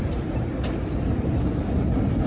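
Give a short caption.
PCC streetcar rolling past on its street rails.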